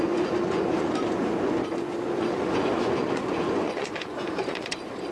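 Narrow-gauge Lxd2 diesel locomotive rolling slowly, its engine a steady drone. About three and a half seconds in, the wheels click and knock several times over the track.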